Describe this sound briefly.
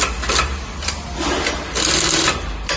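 Vinlex VX-335 B single-needle, double-presser-foot cylinder-bed sewing machine stitching a bag strap, running at a steady hum.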